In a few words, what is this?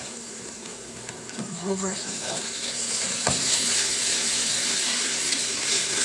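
frying pan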